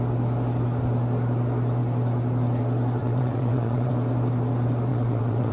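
Steady low hum with a faint even hiss: room background noise with no other event.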